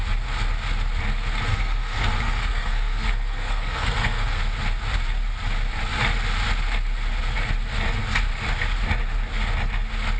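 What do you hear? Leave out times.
Steady driving noise of a 1986 Toyota pickup moving fast on a dirt road, picked up by a camera mounted on the outside of the body by the front wheel: tyres on the dirt and wind over the camera make a constant low rumble.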